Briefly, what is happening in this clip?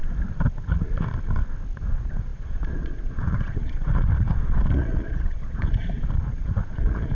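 Muffled underwater rumble of moving water heard through an action camera's waterproof housing, with scattered short clicks and knocks throughout.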